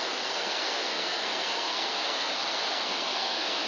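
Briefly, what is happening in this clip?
Ocean surf breaking and washing up a sandy beach.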